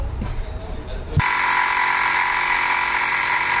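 Electric power tool motor running at one steady pitch with a buzzing tone. It starts abruptly with a click about one and a half seconds in and cuts off just before the end.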